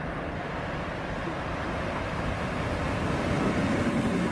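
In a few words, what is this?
freight train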